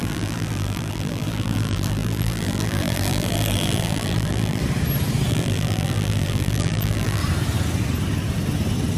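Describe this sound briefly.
Busy street traffic: a steady low rumble of passing cars and motorbikes.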